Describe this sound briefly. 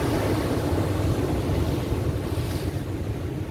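Atlantic Ocean waves breaking against a rocky shore.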